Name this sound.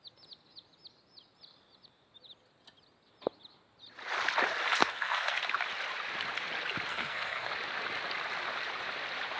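chicks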